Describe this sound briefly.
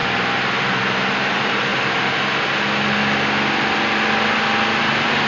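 VP44-injected 5.9 L 24-valve Cummins diesel running at high, fairly steady revs under load on a chassis dyno.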